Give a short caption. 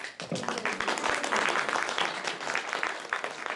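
Small audience applauding.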